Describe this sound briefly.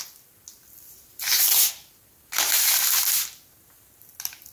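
A small knife spreading frosting over a loaf cake in a paper liner.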